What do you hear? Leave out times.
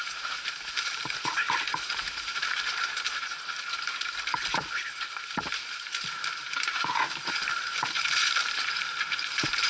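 Mountain bike descending a rough dirt singletrack, heard from a camera mounted on the bike: frequent rattling clicks and knocks as it goes over bumps, over a steady high buzz.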